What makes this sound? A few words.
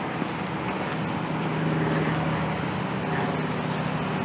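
vehicle engine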